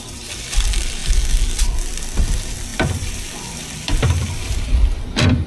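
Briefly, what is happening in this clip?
Food sizzling and frying on a Blackstone 17-inch flat-top griddle, a steady hiss with scattered sharp knocks.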